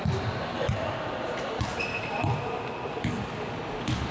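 Basketball bouncing on a hard court floor, about six thumps a little under a second apart, with a short high squeak about two seconds in.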